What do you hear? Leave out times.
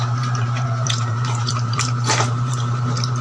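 A metal spoon and fork clinking now and then against a plate, with chewing between the clinks, over a steady low hum.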